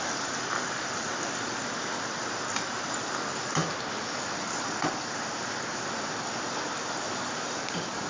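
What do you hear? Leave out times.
Crostoli dough strips deep-frying in hot oil, a steady sizzling hiss. A few sharp clicks are heard as a wire spider skimmer knocks against the pan while the pieces are turned.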